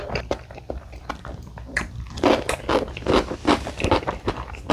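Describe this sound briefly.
Close-up sounds of a man eating jjajang noodles: loud slurps of noodles between stretches of wet chewing and crunchy bites, with short quiet pauses.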